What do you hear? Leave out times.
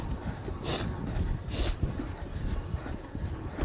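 A Graziella folding bike rumbling and clattering as it rolls fast over a rough dirt and root forest trail.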